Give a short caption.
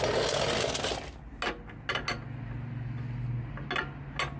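Irregular sharp metallic clicks and clinks of hand tools and metal fittings as threaded fittings are screwed into a plastic-tanked radiator.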